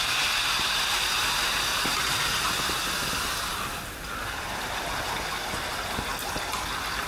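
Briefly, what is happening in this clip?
Besan papdi deep-frying in hot oil.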